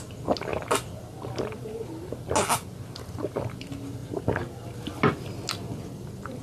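Close-up mouth sounds of drinking orange juice from a glass: gulps and swallows near the start, then sharp clicks and knocks scattered through the rest.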